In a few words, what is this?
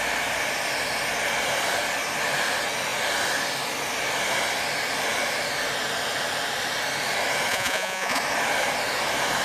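hair dryer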